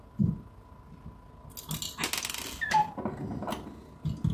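Hands handling small model-kit parts on a table: a light knock, then about a second and a half of rustling and crinkling, with a few small clicks after.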